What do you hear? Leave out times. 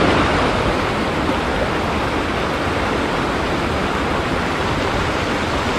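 Shallow mountain river rushing over rocks.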